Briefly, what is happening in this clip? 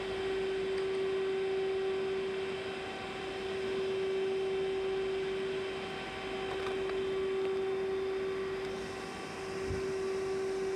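A Newag Impuls electric multiple unit standing at a platform.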